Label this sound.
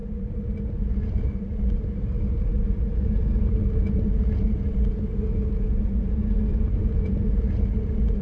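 drone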